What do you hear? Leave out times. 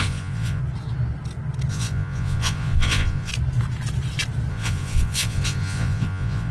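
Paper being handled on a desk: sheets rustling and sliding under the hands as glued collage paper is pressed down.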